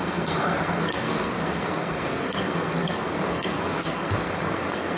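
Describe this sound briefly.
Paratha dough being rolled out on a wooden board.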